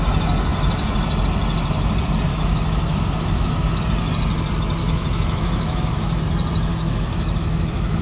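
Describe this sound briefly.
Balkar combine harvester working in the field: a steady diesel engine drone with the continuous clatter and rush of the cutting and threshing machinery, harvesting barley.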